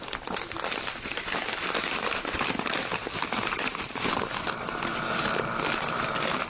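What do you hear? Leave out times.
Thin plastic bag crinkling and rustling in quick irregular crackles as a pug noses into it and pulls at it to get at the treats inside.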